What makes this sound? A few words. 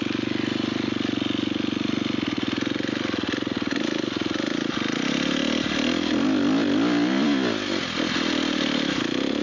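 dirt bike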